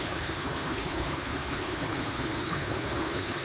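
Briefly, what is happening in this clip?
Steady hiss of light drizzle, the tail end of a heavy downpour that is easing off.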